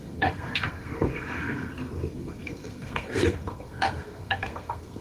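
Eating sounds: a wooden spoon scraping and tapping in a glass bowl of chicken porridge, with soft chewing between scattered light clicks.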